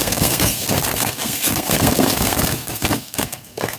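A small bird flapping and scrabbling against the bars of a trap cage, a dense run of quick wingbeats and rattles that thins out after about three seconds.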